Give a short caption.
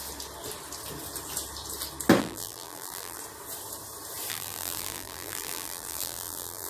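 Water splashing and trickling as a car body is washed by hand. A few sharp knocks stand out.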